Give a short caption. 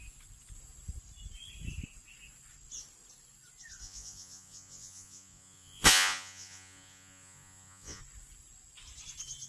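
A red toy spring-loaded matchstick gun clicking faintly as it is loaded and cocked.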